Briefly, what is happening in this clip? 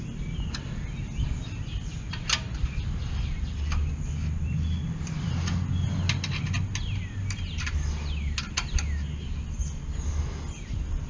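Scattered small metallic clicks and scrapes of an Allen key working a bolt at a motorcycle's footpeg and exhaust mount, over a low rumble, with birds chirping in the background.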